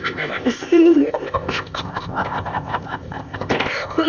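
Men laughing and chuckling.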